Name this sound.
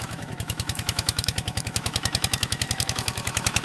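diesel engine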